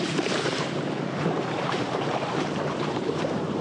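River water rushing and splashing steadily.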